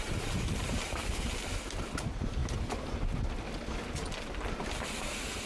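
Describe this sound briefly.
Mountain bike rolling over a rocky dirt trail: tyre rumble and wind on the microphone, with scattered sharp clicks and rattles from the bike over the rocks.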